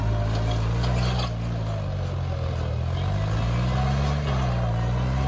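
John Deere tractor's diesel engine running hard as it drives through loose sand, its pitch dipping and rising again a couple of times as the load changes.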